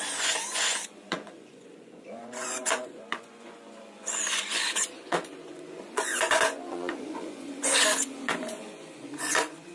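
Cordless drill running in about six short bursts, boring into pine, with the motor whine rising and falling in each burst and a few sharp clicks between them.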